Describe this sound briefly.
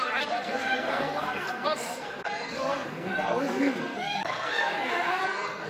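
A crowd of men and women all talking and shouting over one another, with high raised voices and crying among them.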